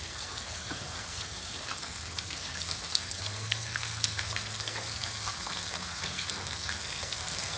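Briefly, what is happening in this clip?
Rain falling steadily, with water overflowing from a rain gutter and dripping and splashing onto the wet ground: an even hiss dotted with many small drip ticks.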